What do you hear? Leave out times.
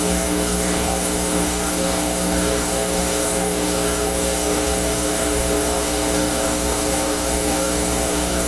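Steady electrical mains hum over a faint hiss, unchanging throughout.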